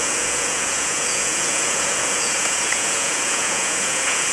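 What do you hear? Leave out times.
Class 03.10 steam locomotive standing at the coaling stage with a steady loud hiss of steam.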